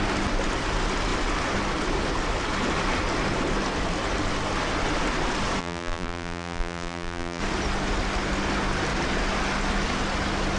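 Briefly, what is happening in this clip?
Small houseboat under way: its motor hums steadily under water rushing along the hull.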